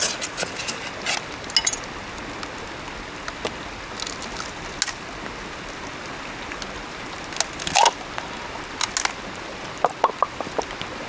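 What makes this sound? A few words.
clicks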